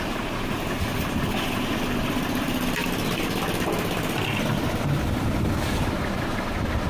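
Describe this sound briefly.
Motorized ice-shaving machine running and grinding down a block of ice.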